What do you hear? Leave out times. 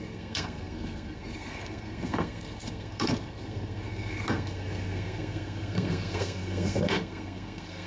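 Ratchet wrench on a long extension driving a tail-light screw back in, with scattered sharp clicks and knocks from the tool and the light housing.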